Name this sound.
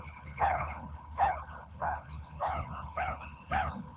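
meerkat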